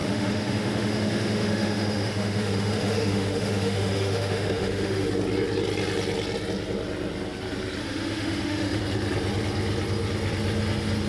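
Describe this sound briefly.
Ram 1500 R/T's Hemi V8 idling steadily through new Karnage performance mufflers with an X-pipe and 3-inch exhaust.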